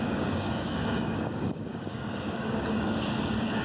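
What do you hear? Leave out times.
Double-stack intermodal freight train rolling past: steady noise of steel wheels running on the rails and well cars rattling.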